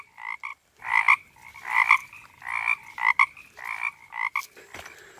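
A frog croaking close by in short, repeated calls, about two a second. The calls stop a little before four and a half seconds in, and a couple of soft knocks and rustles follow.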